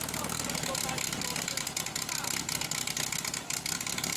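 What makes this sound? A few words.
fire pump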